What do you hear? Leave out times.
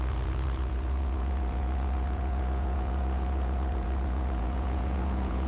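Paramotor engine and propeller running steadily in flight, an even drone that holds one pitch throughout.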